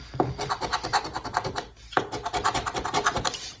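A metal coin scratcher rubbing the latex coating off a lottery scratch-off ticket on a wooden table, in rapid back-and-forth strokes, with short pauses about two seconds in and again just before the end.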